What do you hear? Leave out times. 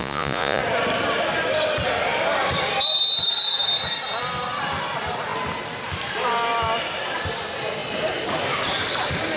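A basketball being dribbled and bouncing on a hardwood gym floor, with players' and spectators' shouting voices echoing around a large gym.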